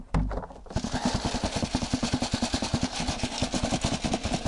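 Crushed charcoal tipped from a plastic bucket onto a half-inch wire sieve with a thud, then the sieve shaken hard on the bucket rim, the charcoal lumps rattling and scraping over the mesh in a fast, even rhythm of about ten strokes a second.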